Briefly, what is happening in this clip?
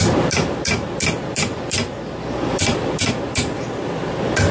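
Hand hammer striking red-hot 5/16-inch round steel bar on an anvil's horn to bend it: sharp ringing blows in bursts with short pauses between.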